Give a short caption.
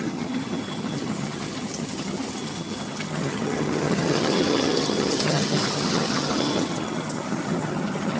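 Automatic car wash heard from inside the car.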